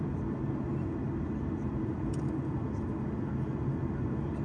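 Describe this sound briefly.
Steady low rumble of a Boeing 737's engines and rushing air, heard inside the passenger cabin on approach.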